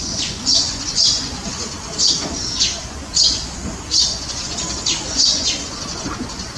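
A bird chirping over and over: short high chirps that each drop in pitch, coming irregularly about every half second to a second.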